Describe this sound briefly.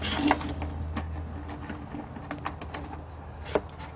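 Scattered small clicks and rustles of electrical wires and spade connectors being handled and pushed on at a boat switch panel, over a low steady hum.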